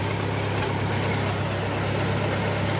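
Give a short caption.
Lincoln SA-200 welder's Continental Red Seal four-cylinder gasoline engine idling steadily on a freshly rebuilt carburetor, holding an even speed.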